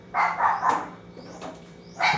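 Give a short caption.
A dog barking in short runs of two or three barks, on and off, over a steady low hum.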